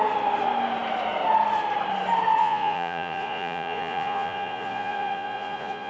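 Traction inverter whine of a Keikyu New 1000 series train, the 'Doremifa' Siemens GTO VVVF inverter, heard inside the passenger car: several tones sliding slowly down in pitch and growing quieter as the train slows, over the running noise of the wheels.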